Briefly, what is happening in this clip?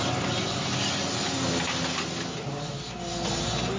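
Diesel engine of a W130 wheel loader running from inside the cab, revving up and easing off as the machine works the bucket through brush.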